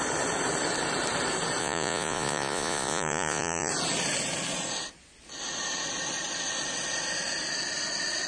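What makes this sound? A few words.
gas torch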